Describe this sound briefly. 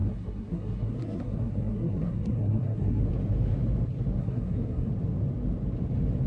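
Steady low rumble of a car driving on a wet road, heard inside the cabin: tyre and engine noise, with a few faint ticks.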